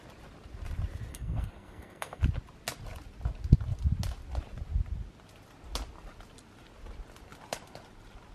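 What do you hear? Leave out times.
Dry conifer twigs snapping as they are broken off by hand, in many sharp, separate cracks.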